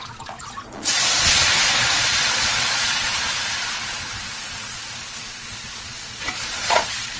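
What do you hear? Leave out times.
Soaked rice vermicelli going into a hot, dry wok.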